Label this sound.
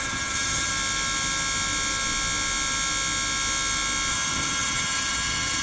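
pump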